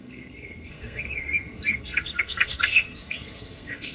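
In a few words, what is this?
bird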